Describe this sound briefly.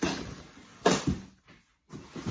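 Packing paper and a cardboard box rustling and crumpling in irregular bursts while a porcelain dinner set is unpacked, with a few sharp knocks and clinks.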